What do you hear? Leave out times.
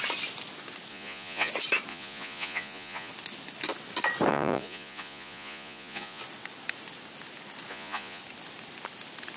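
Brush bonfire crackling and popping.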